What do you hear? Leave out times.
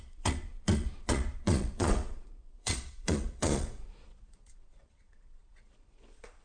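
A hammer knocking at a plumbing wall box's metal mounting frame fixed to a brick wall.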